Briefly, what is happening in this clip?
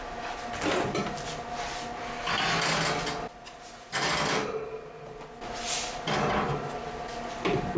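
A plastic measuring jug and two metal loaf pans being set down and slid onto an oven's wire rack: several separate knocks and scrapes, over a steady hum.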